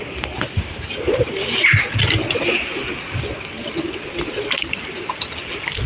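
Birds calling on a rooftop, with a few sharp clicks along the way.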